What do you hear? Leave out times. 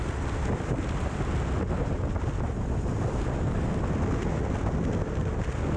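Motorcycle riding at speed, with steady wind noise on the microphone over the engine.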